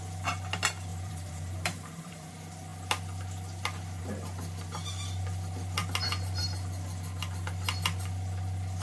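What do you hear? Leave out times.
Kitchen knife cutting and chopping green vegetables: a string of sharp taps, some in quick runs, over a steady low hum.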